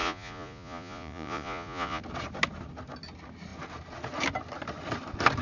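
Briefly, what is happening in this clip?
A cable and plastic trim panels handled by hand: irregular clicks, scrapes and rustles.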